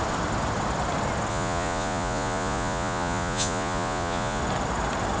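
Steady high-pitched hum of insects over a low, even background rush, with two sharp clicks, one right at the start and one about three and a half seconds in.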